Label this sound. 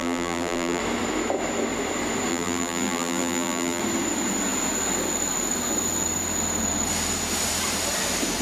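diesel train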